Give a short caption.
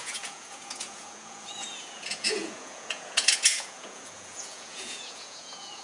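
Seatbelt strap and metal buckle being handled on a seatbelt-webbing cot.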